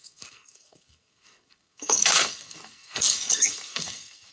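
Leclerc wooden floor loom being worked by hand: faint clicks and rustling, then two loud wooden clattering knocks about a second apart as the beater is brought against the weft and the shafts shift.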